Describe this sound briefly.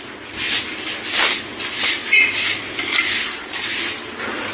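A steel mason's trowel scraping and spreading wet cement mortar over a rock-and-cement surface.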